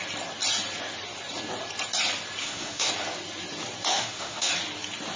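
Slotted steel spatula scraping and clinking against a metal kadhai as it turns gulab jamun frying in oil: about eight sharp clinks at irregular intervals. Under them runs the steady faint sizzle of the dumplings frying on a low flame as they turn golden.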